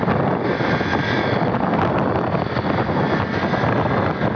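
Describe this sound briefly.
Steady, loud wind noise buffeting the phone's microphone, a dense rushing without breaks.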